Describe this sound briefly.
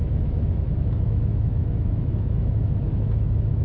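Semi truck's diesel engine and drivetrain heard from inside the cab as it rolls slowly: a steady low drone with no change in pitch.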